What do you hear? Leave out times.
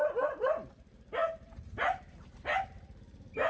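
A dog barking: a quick run of barks.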